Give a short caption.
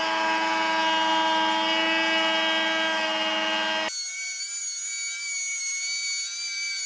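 Handheld electric router with a slot-cutting disc bit running at speed and cutting a groove along the edge of a wooden board.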